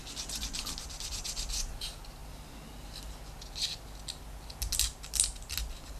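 Irregular light scratching and rubbing from hands working a small 3D-printed plastic model kit part, with a few light clicks.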